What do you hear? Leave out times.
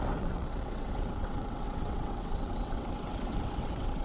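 Gasoline two-stroke DA 120 engine with tuned pipes on a giant-scale RC plane, its pitch sliding and wavering as the plane flies by and throttles back.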